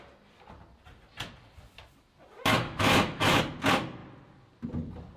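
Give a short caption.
Knocking and banging from steel siding work: scattered light knocks.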